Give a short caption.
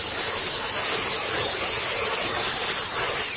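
RC model jet's turbine engine running loud and close, its high whine sliding up and down in pitch again and again as the throttle is worked while the model taxis.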